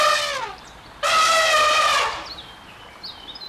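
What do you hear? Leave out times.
Elephant trumpeting: a run of high, pitched calls.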